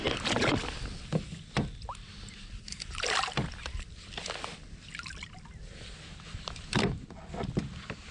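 Knocks and taps of handling on a plastic kayak, then water splashing about two and a half seconds in as a fish is released over the side, and a sharp knock near the end.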